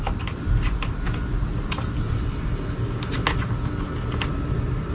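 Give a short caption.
Scattered light metal clicks and taps of tools being fitted to the fasteners under a motorcycle.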